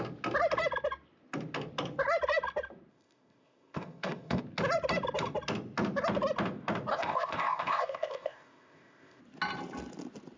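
Tom turkey gobbling in three loud, rapid, rattling bouts, the last and longest lasting about four seconds. A shorter call follows near the end.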